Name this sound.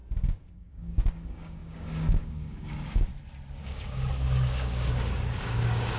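propeller aircraft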